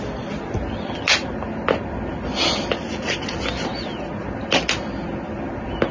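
A few sharp clicks and taps over faint room noise, the loudest about a second in and a quick pair near the end, as a cat grapples and kicks at a plush fish toy.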